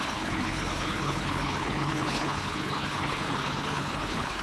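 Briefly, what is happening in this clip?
Town-square traffic ambience: a vehicle engine's steady low hum over a wash of road noise.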